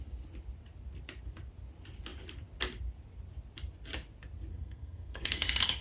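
Light metal clicks and taps as a piston in a ring compressor is positioned over a cylinder bore of a 427 FE SOHC engine block, with a short, louder scraping rattle of metal about five seconds in and again briefly near the end.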